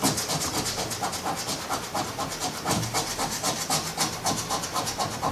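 Coin scraping the latex coating off a paper scratch-off lottery ticket in quick back-and-forth strokes, several a second.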